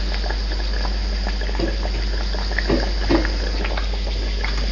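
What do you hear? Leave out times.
Maida dough tokri deep-frying in hot oil in a wok: a steady sizzling hiss.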